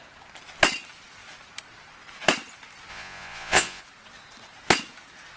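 A baseball bat smacking into a duct-taped heavy punching bag in rapid-fire swings: four sharp hits, a little over a second apart.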